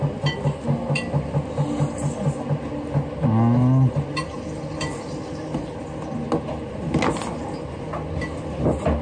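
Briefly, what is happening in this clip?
Chopsticks and tableware clicking and clinking at a restaurant table during a meal, over a steady room background. Sharp clicks are scattered throughout.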